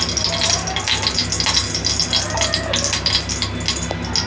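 Ghee melting into hot oil in an aluminium kadai, sizzling with a steady patter of small crackles and pops, a couple of sharper pops about a second in.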